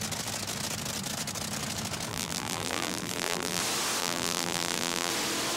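Top Fuel dragster's supercharged nitro V8 running loud with a dense crackle, rising in pitch about halfway through as it revs and then holding a steady higher note.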